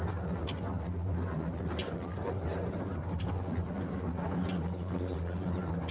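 Mask earloop welding machine running: a steady low motor hum with faint regular clicks a little over a second apart.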